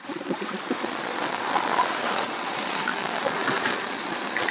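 Footsteps rustling through grass beside loose gravel: a steady rustling hiss with scattered small crunches and clicks, starting shortly after the beginning.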